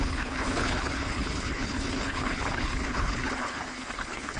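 Mountain bike rolling fast downhill on a hard-packed dirt fire road: tyres on the dirt and wind over the microphone make a steady rumbling noise, with a faint hum that fades about three and a half seconds in.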